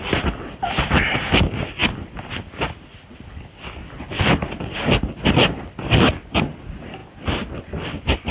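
A cloth wiping marker ink off a whiteboard in short, irregular rubbing strokes, with a couple of louder swipes a little past the middle.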